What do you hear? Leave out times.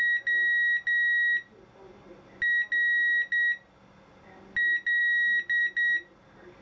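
Breadboard buzzer wired to a Raspberry Pi, keyed by a Python program to send "HELLO WORLD" in Morse code. It sounds one steady high-pitched tone, cut into short and long beeps that are grouped letter by letter.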